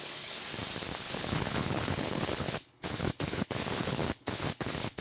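Anest Iwata W-50-124BPG mini gravity-feed spray gun hissing steadily as compressed air blows through it. In the second half the trigger is let go and squeezed again six times in quick succession, each release cutting the hiss off briefly.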